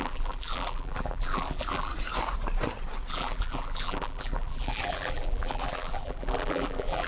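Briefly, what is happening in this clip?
Matcha-coated ice being bitten and chewed close to a lapel microphone: a dense, unbroken run of crisp crunches and crackles.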